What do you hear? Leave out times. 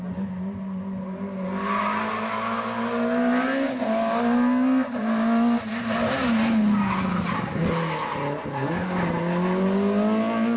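Rally cars being driven hard on a tarmac stage. Each engine note climbs steeply through the revs and drops back at every gear change, over and over.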